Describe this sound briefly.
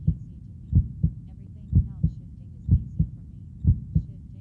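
Recorded heartbeat.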